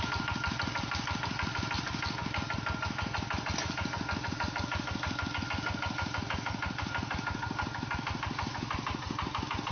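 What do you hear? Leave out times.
Kubota RT120 walking tractor's single-cylinder diesel engine chugging steadily as it drives along, a rapid even beat of firing pulses.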